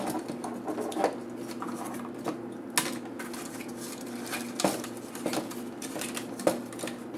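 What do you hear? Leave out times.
Scattered clicks and clacks of hands handling the plastic and metal parts of a Lenovo T500 laptop being taken apart, over a steady low hum.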